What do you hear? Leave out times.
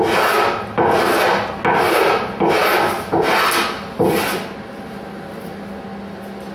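Small block plane shaving a wooden paddle blank, each push a short rasping stroke that peels off a curl of wood.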